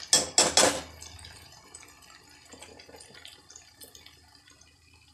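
Steel spoon scraping and knocking against a metal kadhai a few times in the first second while stirring frying masala, then a faint sizzle that fades away.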